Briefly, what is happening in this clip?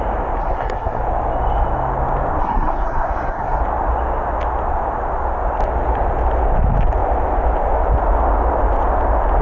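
Steady rushing outdoor background noise with a low rumble, like wind on the microphone.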